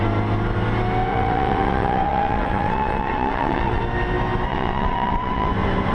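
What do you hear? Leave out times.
BMW E92 M3's V8 engine heard from inside the cabin, held at speed in a high gear.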